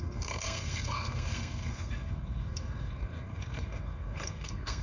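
A sunflower stalk being cut and the seed head handled: one sharp snip about half a second in, then rustling leaves, and a few light clicks near the end, over a low steady rumble.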